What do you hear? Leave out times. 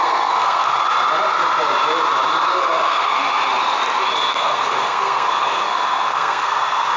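Model train running on the layout's track.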